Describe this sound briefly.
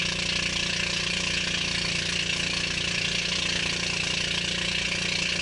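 Motorized outrigger boat's engine running steadily under way, over the rush of water and wind along the hull.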